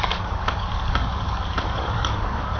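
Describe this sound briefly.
Airsoft electric guns firing.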